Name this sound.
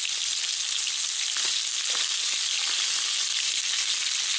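frying steak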